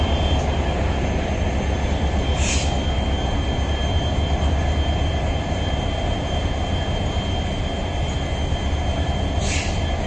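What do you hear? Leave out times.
Diesel-electric multiple unit (DEMU) pulling out past the platform: the power car's diesel engine runs with a steady low hum under the rolling noise of the wheels on the rails.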